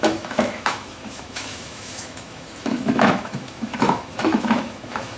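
A few faint, separate clicks and knocks of a plastic blender jar and its lid being handled and pressed into place; the motor is not running.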